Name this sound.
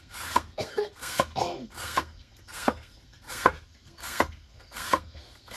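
chopping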